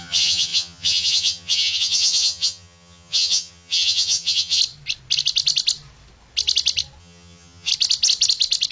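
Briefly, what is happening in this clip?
Caged flamboyan songbird singing vigorously (gacor): repeated bursts of rapid, high, chattering trills, each broken off by a short pause before the next.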